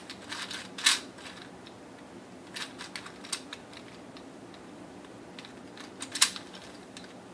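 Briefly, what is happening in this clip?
Meffert's Gear Ball plastic puzzle being twisted by hand.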